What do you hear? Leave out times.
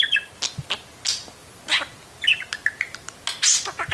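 Budgerigar chirping: a string of short, sharp, high chirps, with quick runs of chatter in between.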